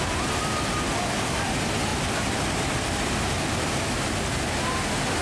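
A large waterfall plunging into its pool: a steady, loud rush of falling water.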